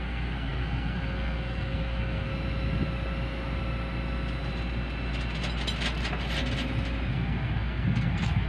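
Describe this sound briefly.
Heavy diesel machinery running steadily: the Kobelco SK200-10 excavator standing loaded on a self-loader truck.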